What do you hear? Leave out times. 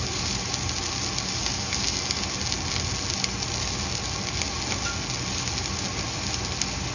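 Green beans and onions sizzling steadily as they fry in a pan.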